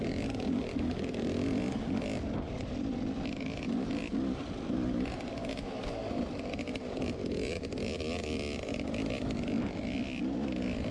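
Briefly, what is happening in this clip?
Off-road dirt bike engine running hard and revving up and down over and over as it is ridden along trails.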